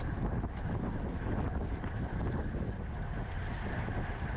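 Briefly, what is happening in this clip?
Wind buffeting the microphone of a camera riding on a racing road bike at speed: a steady, loud low rumble of rushing air.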